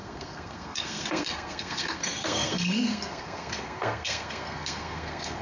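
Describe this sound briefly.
Light clicks and taps on a plate as food is picked up by hand and eaten.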